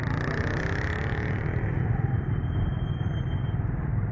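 Motorcycle engine running steadily under way, heard from the rider's seat along with road noise.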